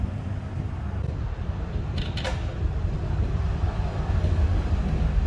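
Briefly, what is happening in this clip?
Steady low rumble of workshop machinery.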